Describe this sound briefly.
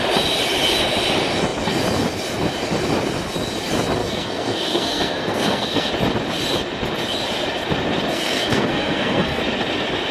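Diesel-hauled passenger train running along the line, heard from an open coach window: a steady rumble and clatter of wheels on the track.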